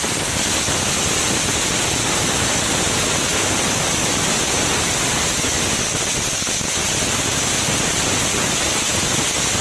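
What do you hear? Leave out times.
Crackling ground fountain firework burning, a steady loud hiss of spraying sparks with a dense crackle running through it.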